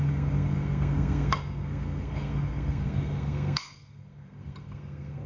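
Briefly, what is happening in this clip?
A small screwdriver prying the plastic inner cover off a car distributor, with sharp clicks as the cover's clips let go.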